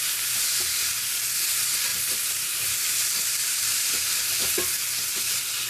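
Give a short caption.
Sliced Korean zucchini, onion and green onion sizzling as they are stir-fried over high heat in a nonstick wok, driving off moisture, with a silicone spatula stirring and scraping through them.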